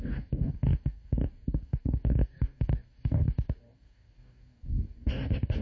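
A person talking close to the microphone in short, choppy bursts with a heavy low end, pausing for about a second a little past the middle.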